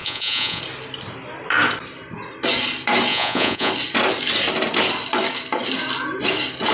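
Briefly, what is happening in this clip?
Whole spices dropped into a dry nonstick frying pan with a few sharp clicks.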